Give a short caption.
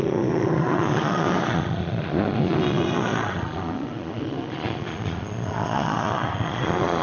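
Busy city street traffic.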